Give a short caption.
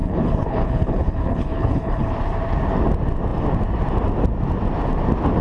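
Bicycle ridden along a paved road: a steady rush of wind and tyre noise on a chest-mounted action camera's microphone, with a faint steady hum that comes and goes.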